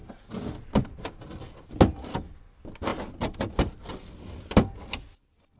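Plastic retaining clips of a 2007 Dodge Ram's dash top panel snapping loose one after another as a plastic trim tool pries the panel up, with scraping and rattling of the hard plastic between the snaps. Four of the sharp snaps are loudest, and the sounds stop about a second before the end.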